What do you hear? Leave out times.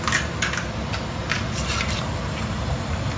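A knife clicking and tapping against a plastic butter tub while butter is cut and dropped into a pan of broccoli.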